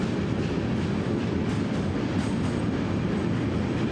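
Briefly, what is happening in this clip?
Freight train of timber-laden wagons rolling past in an underground station: a loud, steady rumble with clickety-clack of wheels over rail joints.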